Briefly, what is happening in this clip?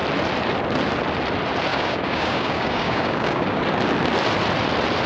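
Wind rushing over an action camera's microphone on a mountain bike at race speed.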